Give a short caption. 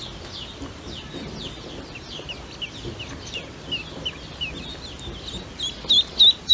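Ducklings peeping.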